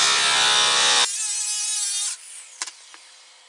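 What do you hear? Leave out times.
Electric buffer spinning an orange/yellow airway buffing wheel loaded with cutting compound against an aluminum snowmobile tunnel, a steady high whine during the cutting step of polishing.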